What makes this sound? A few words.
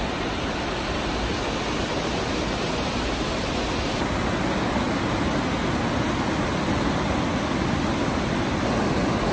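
weir water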